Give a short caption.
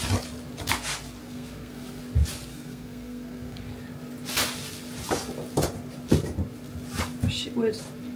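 Packaging rustling and scattered knocks of cardboard and wood as a wooden dog-stopper stair gate is lifted out of its box.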